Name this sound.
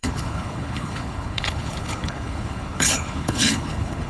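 cleaver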